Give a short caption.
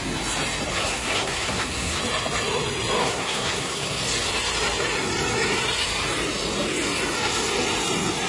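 Pressure washer jet spraying water onto the foam-covered rear of a box truck: a steady hiss of spray.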